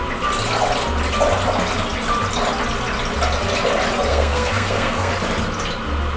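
Water poured in a steady stream from a plastic jug into a steel motorcycle fuel tank, splashing into the rust-remover solution already inside as the tank is filled for a soak. The stream thins out near the end.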